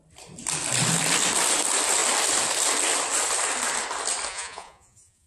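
Audience applauding, starting suddenly about half a second in, staying steady, then dying away about four and a half seconds in.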